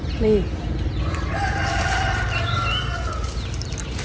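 A rooster crowing once: one long call of about two seconds, heard in the background.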